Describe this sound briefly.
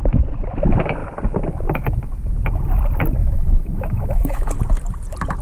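Wind and water rumbling on the microphone, with scattered knocks and splashes of water.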